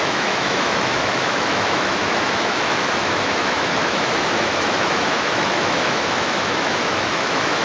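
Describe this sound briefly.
Water rushing out of a dam's open outlet gates into a churning whitewater channel: a steady, loud, even rush.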